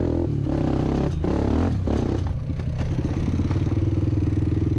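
Honda 250X's single-cylinder four-stroke engine under throttle off-road, easing off and picking up again several times in the first two and a half seconds, then running steadily. Clattering from the machine over rough ground.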